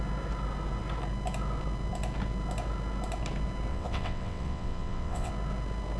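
Computer mouse and keyboard clicks, a sharp click or a quick pair of clicks every second or so, over a steady low electrical hum.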